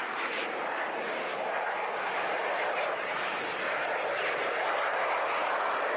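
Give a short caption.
Military jet aircraft on its takeoff roll and climb-out, its engine giving a loud, steady roar at takeoff power.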